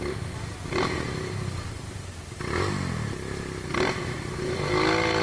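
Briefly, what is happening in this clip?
A vehicle engine revving up and down again and again in uneven surges, as if working over rough trail ground.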